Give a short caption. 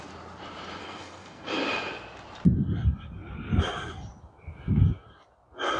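A person breathing heavily.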